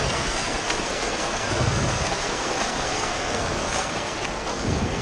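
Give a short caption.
Shallow rocky mountain creek rushing over stones close by as it is waded through.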